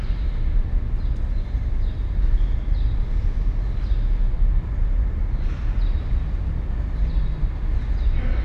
Panellinios indoor hall, Athen - hall ambience, birds, a man cleaning the floor
inside Panellinios indoor sport hall. I was attracted by birdsong inside, at the open door, thus entering. After a while, a man with squeaking shoes started to clean the wooden floor.
(Sony PCM D50, Primo EM172)
7 April 2016, 10:55